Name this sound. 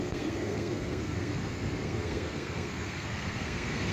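wind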